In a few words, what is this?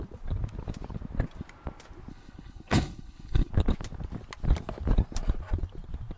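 car speaker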